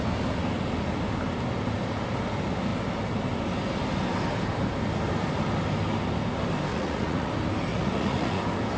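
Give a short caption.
Steady low vehicle rumble heard from inside a car's cabin.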